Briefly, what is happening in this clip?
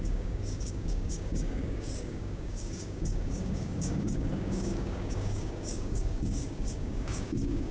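Marker pen writing on a whiteboard: a run of short, quiet squeaks and scratches, one for each stroke of the letters, in an uneven rhythm.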